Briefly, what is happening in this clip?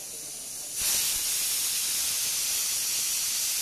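Stovetop pressure cooker whistling.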